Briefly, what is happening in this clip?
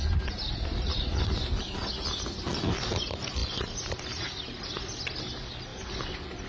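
Many small birds chirping and twittering together in a busy, continuous chorus.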